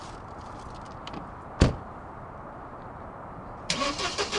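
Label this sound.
car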